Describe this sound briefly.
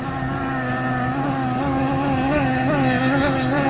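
Methanol-fuelled racing hydroplane's outboard motor running at high revs, its pitch wavering up and down as the boat skims the chop, growing steadily louder as it approaches.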